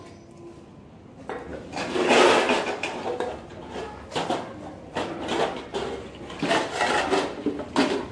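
Stainless steel pots, plates and bowls clanking and clattering against each other and the stone floor as they are handled and washed. The clatter starts about one and a half seconds in and comes in repeated bursts.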